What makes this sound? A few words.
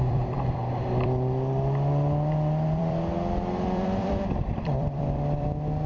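car engine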